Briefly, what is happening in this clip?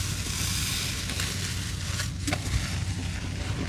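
Sponges soaked with cleaning paste, dish soap and Comet powder being squeezed and worked by gloved hands: a steady wet hiss with many small clicks.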